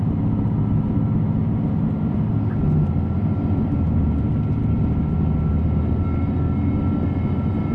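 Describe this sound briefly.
Caterpillar C13 diesel engine of a 2007 MCI D4500CL coach, heard from inside the bus as it pulls hard at road speed.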